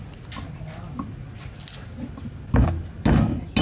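Light clicks as garlic cloves are handled and peeled. Then three heavy knocks about half a second apart, a cleaver coming down on garlic on a thick wooden chopping block.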